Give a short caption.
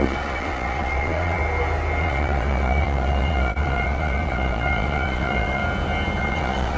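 Taiwan Railways R157 diesel-electric locomotive running with a steady low engine hum while it turns on the roundhouse turntable.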